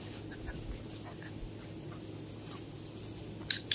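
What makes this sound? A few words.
click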